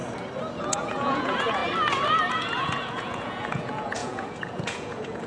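Many overlapping voices of players and onlookers calling and shouting across an outdoor soccer field, with a few sharp clicks scattered through.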